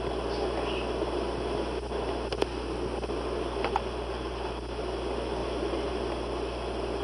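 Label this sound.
recording hiss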